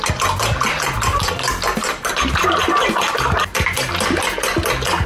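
Raw eggs being whisked by hand with a metal fork in a ceramic bowl: fast, steady clicking of the fork against the bowl, many strokes a second.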